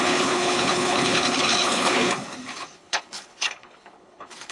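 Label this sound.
drill press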